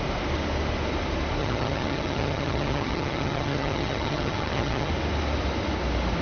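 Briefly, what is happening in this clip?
Case IH 8230 combine running, a loud steady machine noise with a low hum underneath.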